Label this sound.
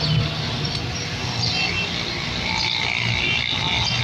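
train horn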